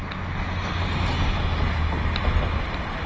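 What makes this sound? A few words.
wind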